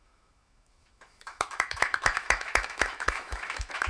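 Applause from a small group of people clapping, beginning about a second in, with individual hand claps standing out.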